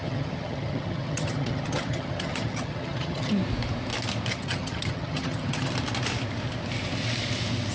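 Cooking oil heating in a nonstick pan, starting to crackle and spit in scattered sharp pops from about one and a half seconds in, with a brief denser sizzle near the end, over a steady low hum.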